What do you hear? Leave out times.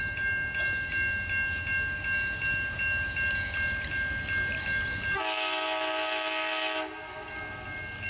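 Train air horn sounding a chord in a long, long, short, long sequence, the pattern used at a grade crossing, over the low rumble of the train.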